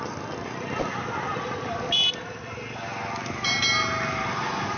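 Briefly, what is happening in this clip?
Many motorcycles running together along a road, a steady rumble of engines.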